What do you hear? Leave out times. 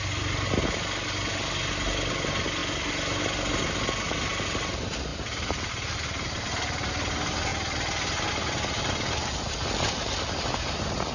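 Auto-rickshaw engine running steadily as the vehicle drives along, heard from inside the open passenger cabin as a continuous low drone.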